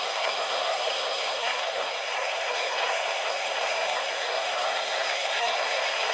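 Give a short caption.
Steady airy hiss from idling O-gauge model locomotives with their smoke units running.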